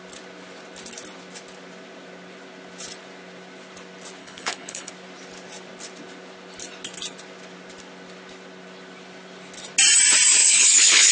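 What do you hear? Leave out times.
Handheld Makita circular saw cutting through aluminium sheet.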